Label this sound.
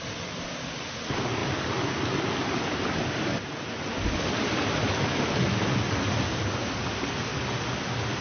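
waterfall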